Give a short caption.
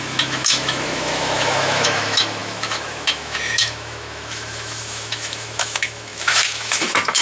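Lug nuts being threaded onto the wheel studs of a rear alloy wheel and spun on with a ratchet and socket: scattered metal clicks and clinks.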